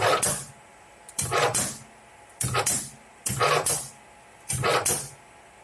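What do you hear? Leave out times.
Homemade 8-position CNC lathe turret tool changer indexing about fifteen times, each change a short burst of air hiss and mechanical clunking as the pneumatic piston unlocks the Hirth coupling, the turret turns and the coupling locks again.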